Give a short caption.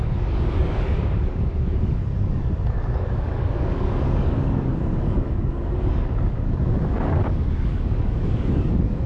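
Motorbike engine running while riding along a road, with a steady rush of wind and road noise.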